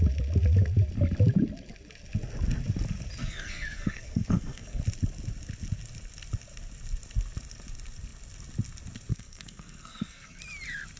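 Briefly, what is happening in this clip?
Underwater sound heard through a camera housing.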